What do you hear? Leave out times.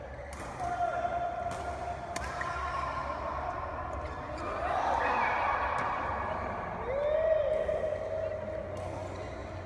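Doubles badminton rally: rackets hitting the shuttlecock in sharp, irregular cracks, with players' voices around them.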